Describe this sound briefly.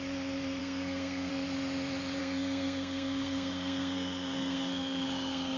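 Dodge Ram pickup's Cummins turbo-diesel engine at full power pulling a weight-transfer sled.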